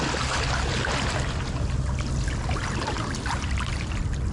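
Water splashing and sloshing as a hooked carp thrashes at the surface and is scooped into a landing net in shallow water.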